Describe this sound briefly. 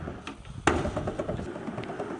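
Skateboard wheels rolling over the rounded metal roof of a train car, a rough rumble that comes and goes. Several sharp knocks and clacks of the board break into it.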